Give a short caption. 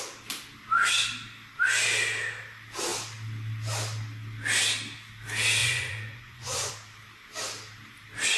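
A woman's forceful yoga breathing, the warrior breath.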